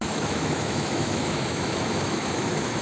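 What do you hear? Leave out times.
Waterfall pouring.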